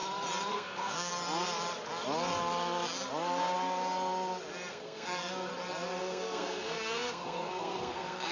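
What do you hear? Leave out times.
Several radio-controlled cars racing round a dirt track, their small buzzing engines revving up and down over and over as they accelerate and brake, several overlapping at once.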